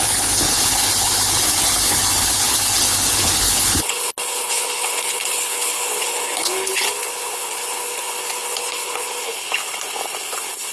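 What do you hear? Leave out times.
Hot oil sizzling steadily in a frying pan as vegetable slices fry.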